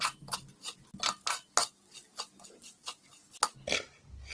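A spatula scraping and tapping a non-stick pan while stirring semolina as it roasts: short, sharp clicks about three or four a second, unevenly spaced.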